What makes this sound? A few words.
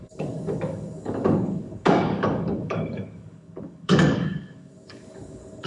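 axle shaft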